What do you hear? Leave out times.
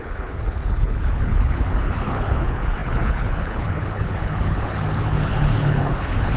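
Jet airliner turbofan engines running with a loud, steady rush and low rumble.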